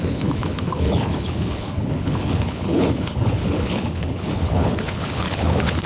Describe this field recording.
At the end of the day, the buffalos came to eat some food the worker of the park gave to them with his truck. The bisons came really close to us. Sound recorded by a MS setup Schoeps CCM41+CCM8, Sound Devices 788T recorder with CL8, MS is encoded in STEREO Left-Right, recorded in may 2013 in the Tallgrass Prairie Reserve close to Pawhuska, Oklahoma (USA).